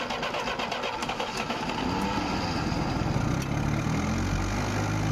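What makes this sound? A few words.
car engine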